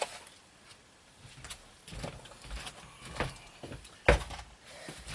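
Scattered knocks and clatter from a person handling things and moving about on a wooden floor, with one sharp knock about four seconds in.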